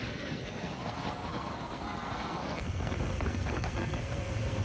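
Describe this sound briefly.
Wind rushing over the microphone with the motorcycle's engine and tyres at highway speed. The sound changes abruptly several times as short clips follow one another.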